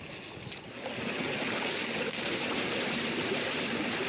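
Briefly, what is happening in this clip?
Dry grass rustling faintly as it is pulled by hand.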